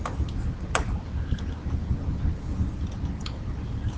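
A few sparse computer mouse clicks, the sharpest about a second in, over a steady low room hum.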